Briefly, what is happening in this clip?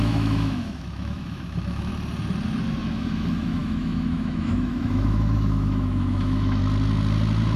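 JCB 3DX backhoe loader's diesel engine working under load.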